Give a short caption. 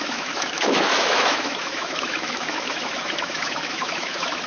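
Stream water running steadily, with a few sharp snaps from bark being stripped from thin sticks.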